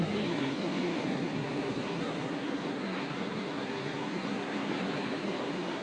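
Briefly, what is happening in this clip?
Ocean waves breaking and washing ashore.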